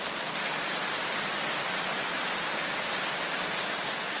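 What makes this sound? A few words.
hiss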